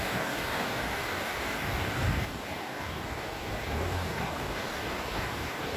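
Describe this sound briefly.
Steady rush of a fast mountain river over stones, mixed with road traffic.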